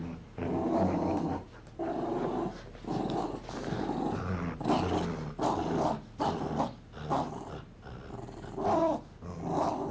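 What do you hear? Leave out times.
A dog growling over and over in short rough bursts during play.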